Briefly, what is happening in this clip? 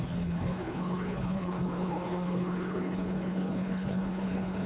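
Citroën Saxo VTS 1600's four-cylinder engine heard from inside the cabin, driven hard at high revs.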